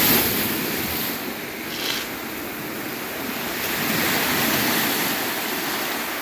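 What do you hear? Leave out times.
Small Mediterranean Sea waves washing onto a sandy beach and around rocks.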